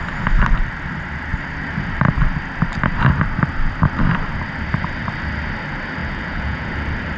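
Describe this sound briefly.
Handling and cranking of a spinning rod and reel.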